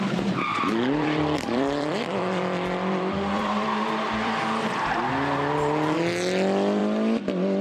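Suzuki Swift rally car engine accelerating hard through the gears. Its pitch climbs, falls at each gear change and climbs again, with a steady stretch in the middle.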